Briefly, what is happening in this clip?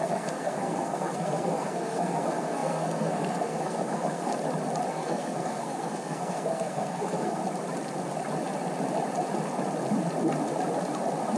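Steady underwater ambient noise picked up by a camera in its underwater housing.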